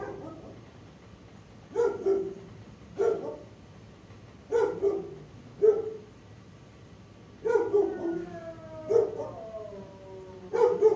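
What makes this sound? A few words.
dog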